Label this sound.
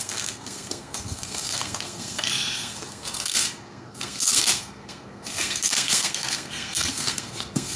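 wrapping paper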